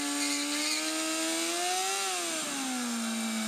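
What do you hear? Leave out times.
Kawasaki ZX-6R 636 inline-four, through an aftermarket Jardine exhaust, revved hard and held at high revs during a stationary burnout, with the rear tyre spinning against wet pavement.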